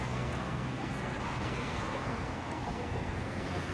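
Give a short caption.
City street traffic noise: a steady rumble of vehicles with a low engine hum, mixed with indistinct voices of people nearby.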